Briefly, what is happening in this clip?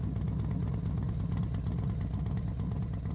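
Triumph Rocket 3R motorcycle's 2.5-litre three-cylinder engine starting.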